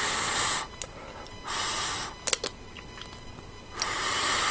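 A man sniffing at a small open e-liquid bottle held to his nose: three faint sniffs, the first and last about a second long and the middle one shorter, with a couple of small clicks between.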